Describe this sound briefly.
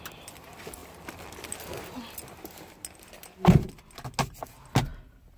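Car keys jangling with scattered small clicks.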